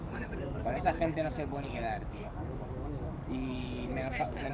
Square du Vert-Galant, Paris, France - Tourists and sun
Spanish tourist are drinking beers and enjoy the sun. A tramp is dredging german girls.